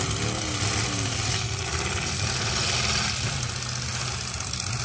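Several demolition derby cars' engines running steadily together, a loud low engine drone with no single rev standing out.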